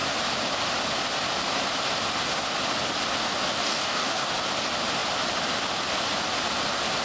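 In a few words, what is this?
waterfall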